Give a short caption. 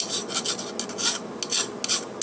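An 8-inch flat file rasping in quick, irregular strokes along the edges of a die-cast metal locomotive underframe, filing off casting flash.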